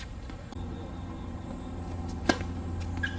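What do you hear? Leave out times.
Tennis racket strings striking a ball.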